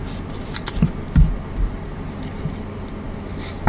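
Trading card being slid into a soft plastic sleeve and rigid plastic top loader by gloved hands: light plastic rustling and a few soft taps, with one sharp click near the end.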